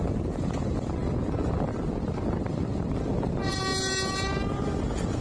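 Heavy mining machinery at a shovel loading a haul truck, a loud steady rumble throughout. A horn sounds once, beginning a little past halfway, as one steady blast of about a second and a half.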